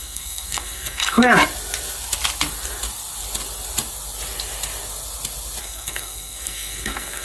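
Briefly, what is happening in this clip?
Wet hand-dyed yarn being turned with tongs in a steel dye pot: faint sloshing and stirring, with small clicks of the tongs against the pot.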